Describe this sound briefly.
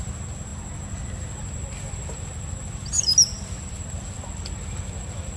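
Forest ambience: a steady high insect drone over a low rumble.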